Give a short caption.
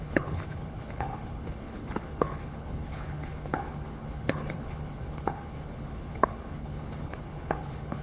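Pickleball rally: paddles striking the plastic ball.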